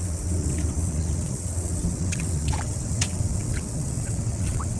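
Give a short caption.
Waterside ambience: a steady low rumble of wind and lapping water.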